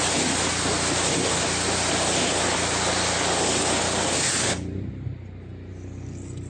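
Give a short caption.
Pressure washer spraying a jet of water onto solar panels, a loud steady hiss.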